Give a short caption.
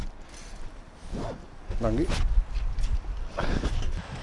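Footsteps of people walking on paved ground, over a steady low rumble on the microphone.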